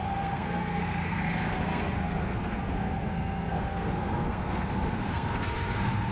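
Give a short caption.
Onboard sound of a Sodi kart's engine running through a lap. Its steady note wavers gently up and down with the throttle through the corners, over a constant rush of noise.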